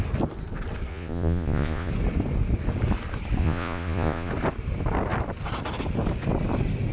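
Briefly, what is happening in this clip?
Wind buffeting the camera microphone at speed on a mountain bike, over the rattle and knocks of the bike and its tyres running across gravel and loose stones on a rocky dirt trail.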